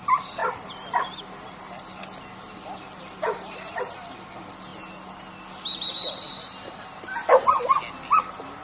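A dog barking and yipping in short, sharp calls: a few in the first second or so, one about three and a half seconds in, and a loud quick run of barks around seven and a half to eight and a half seconds in.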